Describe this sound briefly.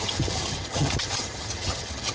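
Thin gold foil origami paper crinkling and crackling as fingers fold it and press down the creases, in irregular clusters of sharp crackles and small taps.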